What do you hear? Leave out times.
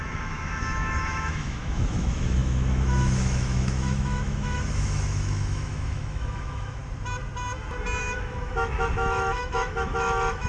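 Many car horns from a car convoy honking on and off in protest, several pitches overlapping, over steady engine and road noise.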